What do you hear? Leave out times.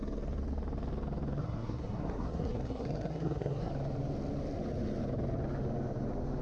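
Police helicopter hovering low overhead, its rotor and turbine giving a loud, steady drone.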